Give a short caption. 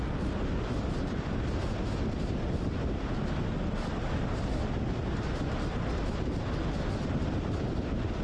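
Steady rush of tyre and wind noise from a moving Tesla Model Y Long Range. The car is electric, so no engine note is heard.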